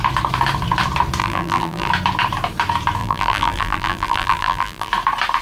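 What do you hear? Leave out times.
Thin stick scratching and scraping rapidly in a slot in a plastic container lid.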